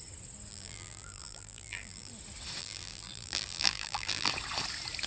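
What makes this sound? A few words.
grass rustling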